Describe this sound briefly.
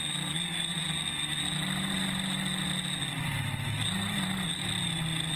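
Quadcopter's electric motors and propellers buzzing, heard from on board.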